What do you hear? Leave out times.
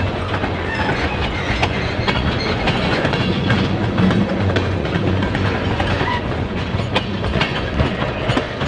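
A freight train of autorack cars and tank cars rolling past, its steel wheels clicking over the rail joints in a continuous stream over a steady rumble.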